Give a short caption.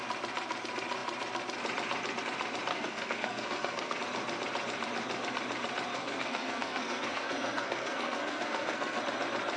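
Metal lathe running with a steady mechanical clatter and fast, even ticking, while a twist drill in the tailstock bores into a pulley blank.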